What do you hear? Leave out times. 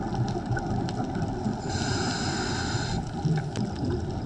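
Scuba regulator breathing heard underwater.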